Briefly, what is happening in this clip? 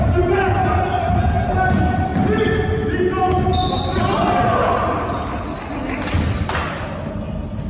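A basketball bouncing on a hardwood gym floor during play, with players' voices calling out, echoing in a large sports hall.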